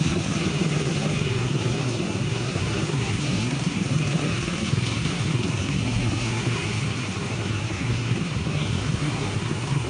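Motor scooter engines running close by in slow, crowded street traffic: a steady rumble with no breaks.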